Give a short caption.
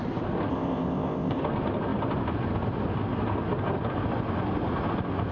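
Steel roller coaster running at speed, heard from on board: a loud, steady rush of wind and wheel rumble on the track.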